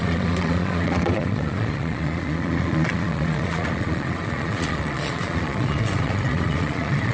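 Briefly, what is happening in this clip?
Steady low engine-like hum.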